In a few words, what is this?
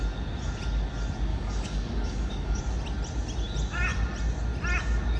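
crow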